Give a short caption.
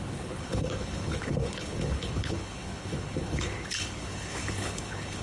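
Close-miked chewing and mouth sounds of someone eating soft beef bone marrow, with scattered short clicks and wet smacks over a faint steady low hum.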